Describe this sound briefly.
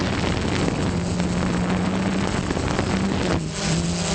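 DJI Phantom quadcopter's four brushless motors and propellers buzzing steadily in flight, heard from the camera mounted on the drone, with wind rushing over the microphone.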